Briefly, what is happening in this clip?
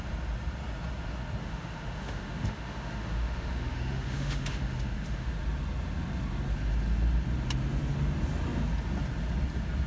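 Steady low rumble of a car's engine and tyres heard from inside the moving car.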